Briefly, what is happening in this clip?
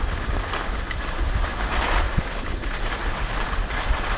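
Wind buffeting the microphone on a descent down a groomed ski slope, over a steady hiss of sliding on packed snow, with a few brief louder scrapes.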